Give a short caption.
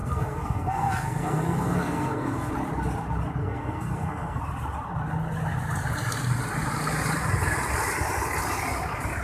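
Background noise of a vehicle running, with indistinct voices in the background.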